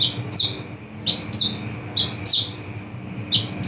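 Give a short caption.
Brown-throated sunbird (kolibri kelapa, wiceh) singing.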